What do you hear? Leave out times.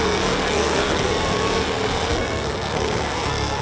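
Motorcycle engine running while riding at road speed, under steady wind rush on the microphone.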